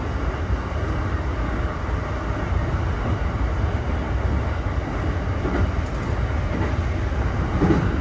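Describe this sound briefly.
E231 series electric commuter train running along the line, heard from the front car: a steady low rumble with a steady whine and a few knocks of the wheels over the rails.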